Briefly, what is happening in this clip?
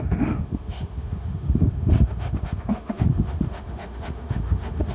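Honeybees buzzing at an opened beehive, over irregular low rumbling surges and a few knocks as the hive's wooden covers are lifted off.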